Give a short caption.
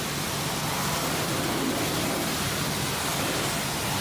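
High-pressure spray wand at a self-serve car wash blasting water onto a car's body, a steady hiss of spray.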